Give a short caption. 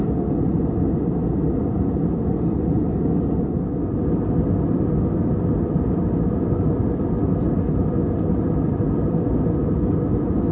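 Steady low cabin rumble of an Airbus A320 in flight, the noise of its CFM56 engines and the airflow over the fuselage.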